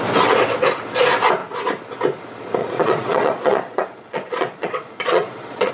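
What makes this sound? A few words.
scraper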